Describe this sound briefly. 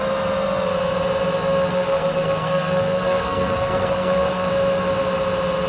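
FPV quadcopter's motors and propellers giving a steady whine.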